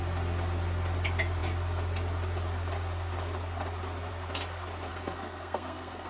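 Pasta boiling in a pan of water: a bubbling hiss with scattered small pops, over a low steady hum that slowly fades.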